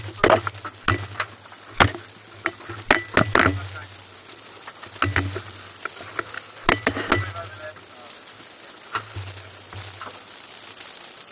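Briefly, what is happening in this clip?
Handling noise of an action camera being moved and knocked about.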